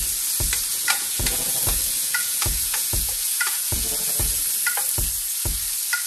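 Chopped onions, garlic and hot peppers sizzling in oil in a nonstick pan while a spatula stirs them, knocking and scraping against the pan about two to three times a second, some strokes ringing briefly.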